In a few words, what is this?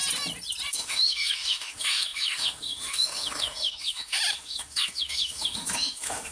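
finch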